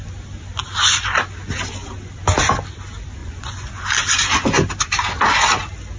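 Pages of a picture book being turned by hand on a table: a few faint, short rustles and brushes of paper.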